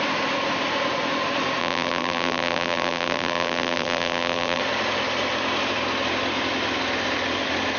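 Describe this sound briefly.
Kawasaki ZX-6R's inline-four engine revving through an aftermarket stainless exhaust.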